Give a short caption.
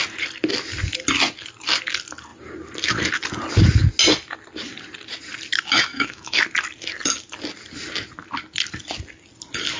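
A person chewing and crunching mouthfuls of chicken biryani close to the microphone, in irregular crunchy bites with a few sharper clicks.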